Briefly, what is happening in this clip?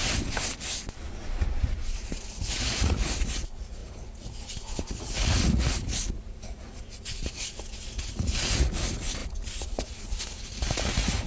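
Hands crushing and crumbling gritty pressed baking soda into loose powder: irregular soft crunches and grainy rubbing.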